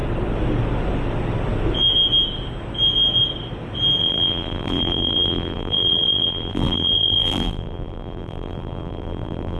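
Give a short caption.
Door-closing warning on a CSR Zhuzhou "AMY" light rail train.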